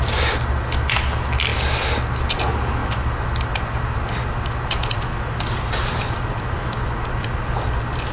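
Small metallic clicks and clinks as a washer, lock washer and nut are fitted by hand onto a battery terminal post with cable ring terminals, over a steady low hum.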